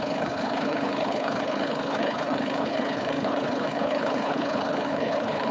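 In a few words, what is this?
sewing machine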